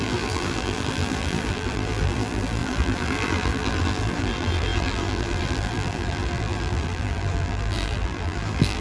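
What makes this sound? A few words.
diesel locomotive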